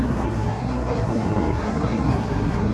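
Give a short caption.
Steady street traffic: vehicle engines running and passing on the road, a continuous low rumble with engine tones that drift up and down in pitch.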